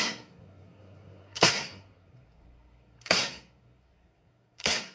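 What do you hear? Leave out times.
Five semi-automatic shots from a Crosman Bushmaster MPW CO2 BB rifle.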